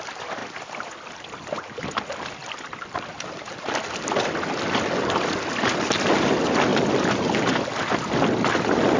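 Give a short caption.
Wind buffeting the microphone and choppy water splashing against an inflatable dinghy under way into the wind.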